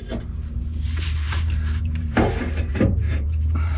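Scraping and rubbing of the Land Rover Discovery 2's transfer case front output housing being worked free by hand, with two sharp knocks a little past halfway, over a steady low hum.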